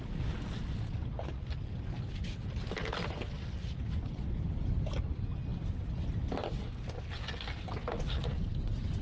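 Wind buffeting the microphone and water noise on a boat at sea, a steady deep rumble, with a handful of short knocks and scrapes scattered through it.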